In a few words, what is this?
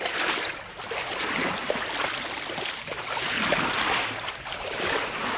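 bow wave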